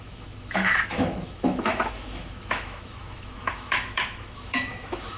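Wooden spoon stirring chicken pieces browning in a pot, scraping at first and then knocking sharply against the pot's rim several times, with light clinks of kitchenware.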